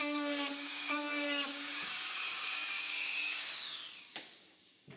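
Small handheld rotary tool with a tube bit running at high speed while scale rivet rings are pressed into a model's panel. Its steady note breaks briefly about every half second as each rivet is made. Near the end it is switched off and winds down with a falling whine, followed by a click and a soft knock.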